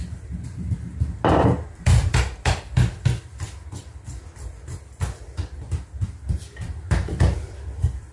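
Wooden rolling pin rolling out puff pastry dough on a countertop between folds: a low rolling rumble with a run of knocks and taps, loudest from about a second and a half to three and a half seconds in, and again near the end.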